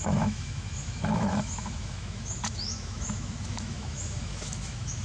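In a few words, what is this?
bird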